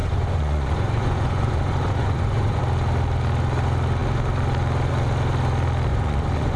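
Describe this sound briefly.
Steady low drone of an off-road vehicle's engine and driving noise on a dirt trail.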